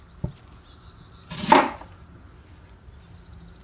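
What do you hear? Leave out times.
A large knife slicing through a red onion onto a wooden cutting board.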